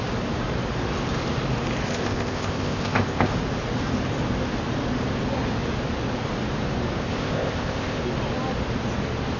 neoscenes: sitting by the bridge
CO, USA, 25 September